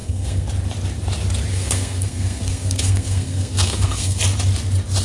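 Campfire crackling, with scattered sharp pops and snaps over a steady low rumble.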